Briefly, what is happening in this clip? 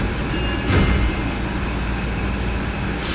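Interior of a Nagoya Municipal Subway 2000 series train coming into a station: steady running noise with a loud air-conditioning hum.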